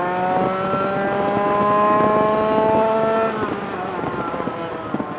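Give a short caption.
Hewland Arrow 100cc two-stroke kart engine pulling.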